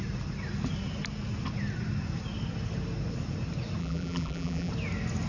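A steady low rumble of outdoor background noise, with birds giving short falling chirps every second or so and one sharp click less than one and a half seconds in.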